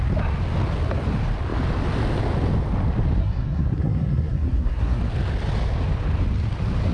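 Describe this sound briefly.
Wind buffeting the camera microphone in a steady low rumble, over small waves washing and splashing across a rock shelf.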